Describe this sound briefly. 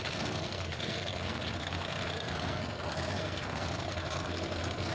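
Supercharged gasser drag-racing engines.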